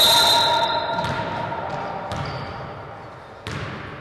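A referee's whistle blows sharply for about a second at the start. A basketball then bounces three times on the hardwood gym floor, about a second apart, each bounce echoing in the large hall.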